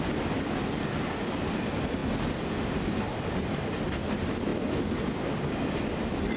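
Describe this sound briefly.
Autorack freight cars rolling past close by: a steady heavy rumble of steel wheels on rail, with clacking over the rail joints.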